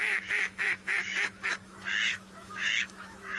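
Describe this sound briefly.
Recording of whistling duck calls: dense runs of short, high whistled calls with lower notes among them, over a steady low hum.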